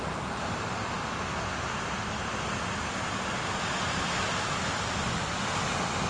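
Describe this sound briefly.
Small waves breaking and washing up a sandy beach.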